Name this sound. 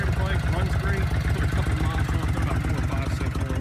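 motorcycle engine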